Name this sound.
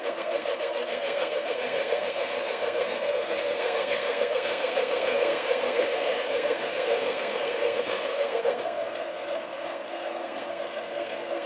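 lathe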